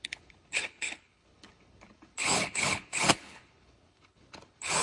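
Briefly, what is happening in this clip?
Oil pump bolts being driven home with a socket on a long extension, in several short bursts with a few single clicks between. The pump is from a 1.8T engine and is being fitted to an Audi ALT 2.0 20-valve alloy block.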